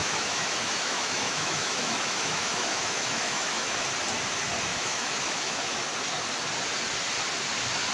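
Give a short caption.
Heavy tropical rain: a steady, dense hiss of a downpour falling on the yard, plants and roofs.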